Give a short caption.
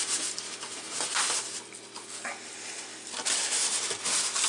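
Hands rubbing coarse salt into raw mullet roe sacs in a tray, a gritty, irregular rubbing and scraping with scattered sharp clicks. This is the dry-salting stage of making karasumi, the salt worked well into the roe.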